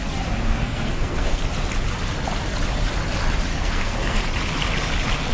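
Water steadily trickling and splashing in a stone fountain pool, with faint ticks of footsteps on paving.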